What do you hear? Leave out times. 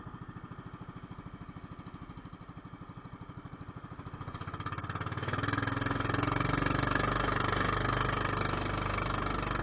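Small engine of a motorized outrigger boat running steadily under way.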